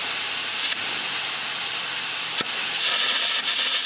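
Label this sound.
dozer engine, arc gouging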